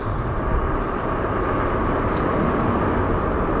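Steady wind and road noise from riding a Lyric Graffiti e-bike along a street, an even rush with its weight in the low end and no single event standing out.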